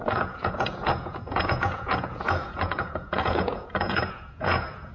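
Steel gears on the shaft of a Muncie four-speed transmission clicking and clacking as they are turned and worked by hand: an irregular string of metallic clicks, several a second.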